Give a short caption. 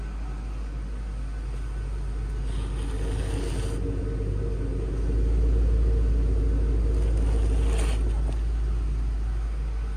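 2002 Ford Thunderbird's 3.9-litre V8 idling steadily.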